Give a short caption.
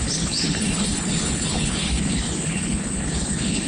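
Tropical insects chirping without pause in fast pulsed trains over a high steady whine.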